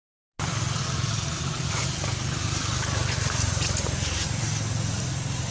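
A motor vehicle engine running steadily, a low pulsing rumble, cut by a half-second dropout to silence just after the start.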